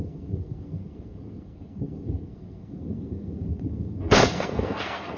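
A low, rolling rumble, then a loud sharp crack about four seconds in that rolls away over the next second, with a few weaker cracks in its tail.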